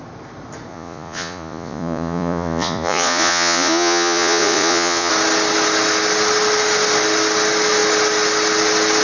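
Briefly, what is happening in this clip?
A few knocks from handling the frame.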